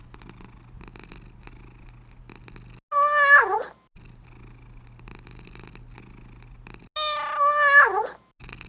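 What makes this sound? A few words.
cat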